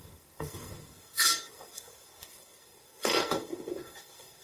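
Diecast metal boom sections of a 1/50 scale model crane clinking and knocking together as they are handled, four separate knocks, the loudest about three seconds in.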